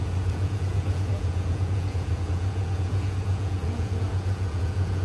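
Diesel locomotive engine idling: a steady, continuous low throb.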